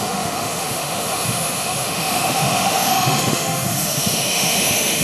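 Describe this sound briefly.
Radio-controlled model jet's small turbine engine whining at taxi power, its high pitch rising and falling again and again with the throttle, and growing louder as the jet nears.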